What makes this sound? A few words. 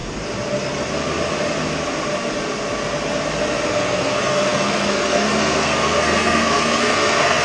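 car on dyno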